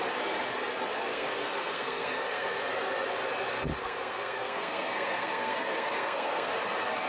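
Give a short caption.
Hair dryer blowing steadily, used to push out the paint of an acrylic Dutch pour.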